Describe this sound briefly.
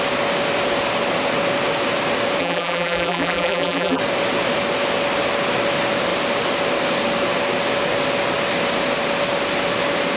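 Steady machine noise of a rotary bottle-filling line running, an even hiss-like din.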